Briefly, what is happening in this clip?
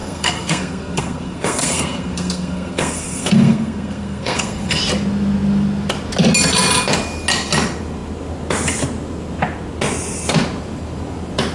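Pneumatic distribution station of a training production line working through a cycle: repeated sharp clacks and knocks of air cylinders and valves pushing a workpiece out of the stacking magazine, with short rushes of air and a low hum that comes and goes.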